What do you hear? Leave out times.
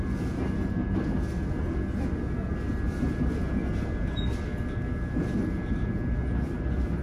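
Cabin sound of a Korail Line 1 electric multiple-unit train on the move: a steady rumble of wheels on rail with scattered clicks.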